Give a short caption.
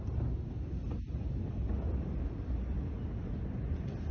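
Low, steady rumble from the Beirut port explosion, heard on a phone microphone while its cloud rises, with no sharp bang.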